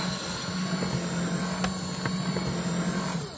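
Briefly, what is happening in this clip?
Electric foot massager running with a steady motor hum, picked up from inside the machine among its turning kneading nodes.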